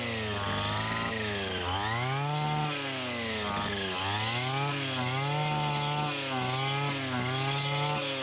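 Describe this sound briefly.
Two-stroke petrol brushcutter running at high revs while clearing dense weeds.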